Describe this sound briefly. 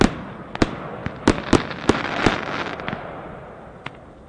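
Consumer fireworks going off: a dense run of sharp bangs and crackles over a steady rushing hiss.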